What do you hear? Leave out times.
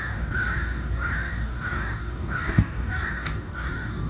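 A distant crow cawing, a run of about seven harsh caws in quick succession.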